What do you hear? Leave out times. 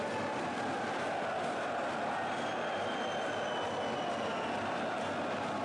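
Large crowd of basketball supporters chanting loudly in an indoor arena.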